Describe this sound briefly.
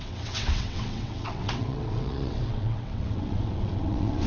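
A low, steady motor-like rumble that slowly grows louder.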